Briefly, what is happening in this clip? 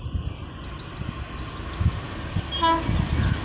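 Indian Railways electric locomotive's horn from an approaching train.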